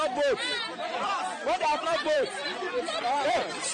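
Several people's voices talking loudly over one another, an excited crowd chatter.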